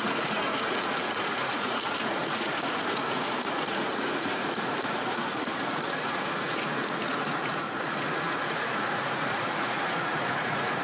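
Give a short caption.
A model railway train of tank wagons running past on the track.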